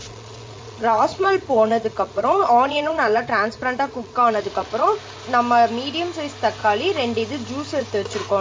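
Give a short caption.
Spatula stirring and scraping a frying onion-tomato masala in a metal pan, with a sizzle underneath.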